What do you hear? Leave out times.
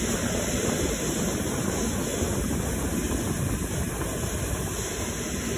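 Airbus A380's turbofan engines running at low taxi thrust as the airliner rolls slowly past close by: a steady, loud engine noise, heaviest in the low end with a hiss above it.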